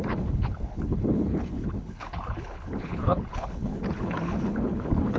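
Wind buffeting the microphone over water lapping and slapping against the hull of a small outrigger boat, with scattered short knocks and splashes.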